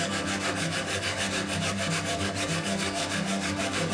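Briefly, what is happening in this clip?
Birch spoon bowl rubbed back and forth on sandpaper fixed to a flat block: a fast, even rhythm of dry scratching strokes, flat-sanding the back of the bowl.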